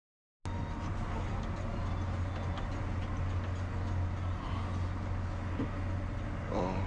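John Deere 7R tractor's six-cylinder diesel engine running steadily, heard from inside the cab as a constant low drone. It cuts in suddenly about half a second in.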